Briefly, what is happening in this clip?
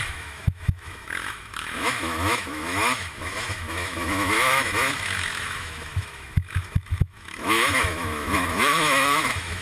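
Kawasaki dirt bike engine revving up and down repeatedly as the throttle is worked, heard from the rider's helmet camera with rushing wind.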